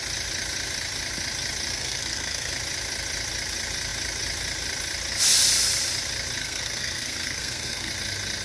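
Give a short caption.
Mercedes-Benz Citaro O530 bus's OM457 inline-six diesel running at idle, kept running to build up low air pressure in the brake system.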